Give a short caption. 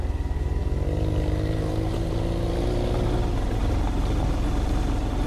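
Honda motorcycle engine running while riding along.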